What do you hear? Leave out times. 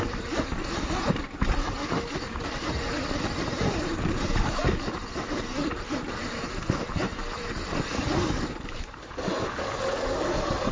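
Sur Ron electric dirt bike ridden down a rocky, rough trail: a continuous clatter of knocks and rattles from the bike and its tyres on stone and gravel.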